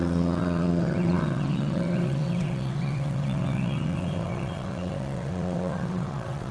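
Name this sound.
airplane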